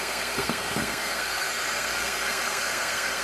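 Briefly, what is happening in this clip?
Electric hand mixer running steadily at one speed, its whisk beaters beating eggs with a cup of oil just added, with a few short knocks along the way.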